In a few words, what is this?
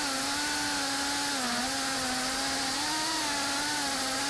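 drone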